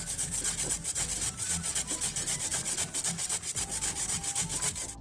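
A potato being grated on a stainless steel box grater: quick, even scraping strokes, several a second, that stop shortly before the end.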